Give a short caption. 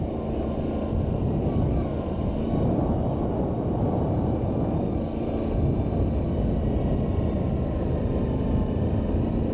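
Single-cylinder ATV engine running steadily while riding a dirt trail.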